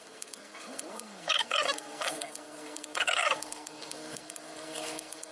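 Knife chopping partridge meat on a wooden stump block: sharp knocks at irregular intervals. Two short, loud animal calls cut in, about a second and a half and three seconds in.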